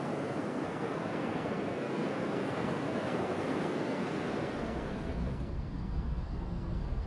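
Rough sea surf breaking and washing up the beach, a steady rushing noise. About two-thirds of the way through it gives way to the low rumble of a vehicle driving.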